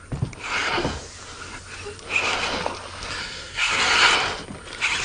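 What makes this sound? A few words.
breathing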